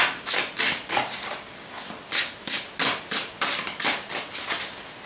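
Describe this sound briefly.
Tarot deck being shuffled by hand.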